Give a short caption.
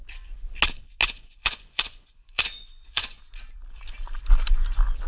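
Rapid 9×19 mm pistol fire from a Tanfoglio Stock II, about twenty shots, mostly in quick pairs.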